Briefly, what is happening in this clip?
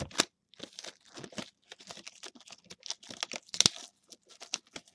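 Plastic shrink wrap being torn and peeled off a sealed trading-card box: irregular crinkling rips and crackles, with sharp snaps now and then.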